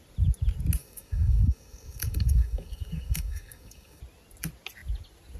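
Small hand scissors snipping the thin side shoots of a young olive cutting: a few sharp clicks about a second apart, with patches of low rumbling noise in between.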